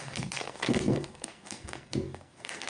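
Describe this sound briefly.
A plastic mystery-pack wrapper being handled and torn open, crinkling with irregular crackles throughout.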